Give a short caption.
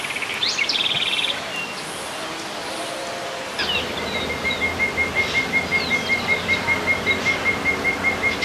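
Woodland bird calls.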